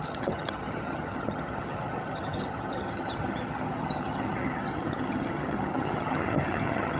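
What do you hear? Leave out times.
Distant LNER A4 Pacific steam locomotive working a train, a steady, indistinct running noise that grows slowly louder as it approaches. A few sharp clicks and short bird chirps sound over it.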